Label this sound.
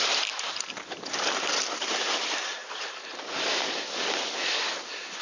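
skis on snow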